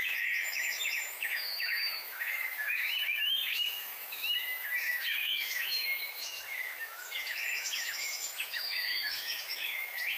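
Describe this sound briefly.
Small birds chirping and twittering in bouts, with quick high notes and a few short whistles, over a faint steady hiss.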